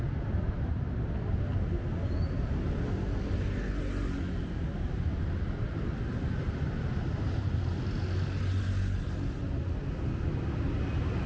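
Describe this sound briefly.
Street traffic: a steady low hum of passing vehicle engines, with no single event standing out.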